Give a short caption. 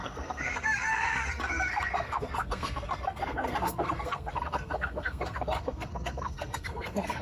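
Backyard chickens clucking and calling.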